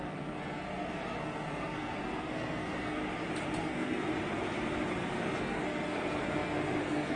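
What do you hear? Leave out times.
WAP-4 electric locomotive and its passenger coaches rolling past, a steady rumble of wheels on rails with a steady hum that grows louder as the train draws level.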